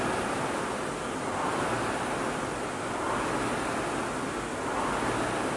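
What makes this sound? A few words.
rowing machine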